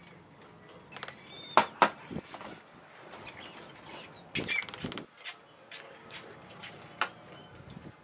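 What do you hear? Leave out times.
A steel bricklaying trowel scraping wet cement mortar and tapping red clay bricks into place.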